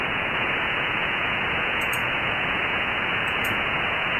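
Shortwave receiver hiss from a web SDR tuned to the 40-metre amateur band in upper sideband, a steady band-limited static with no clear signal in it. A few faint clicks come in the second half.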